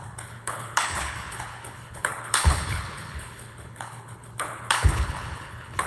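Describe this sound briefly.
Table tennis forehand smashing drill: the ball clicks sharply off the paddle and the table in quick succession.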